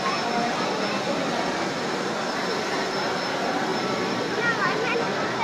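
Crowd chatter: many people talking at once in a hall, a steady babble of overlapping voices, with one nearer voice rising out of it near the end.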